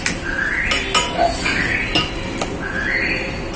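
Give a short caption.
A metal spoon clinking and scraping against steel vessels as thick, water-free urad dal batter is scooped out of a mixer jar into a steel bowl, in irregular knocks.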